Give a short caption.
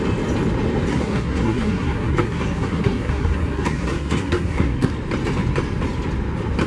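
Empty steel mineral hopper wagons of a long freight train rolling past: a steady rumble of wheels on rail, with frequent clicks as the wheels cross the rail joints.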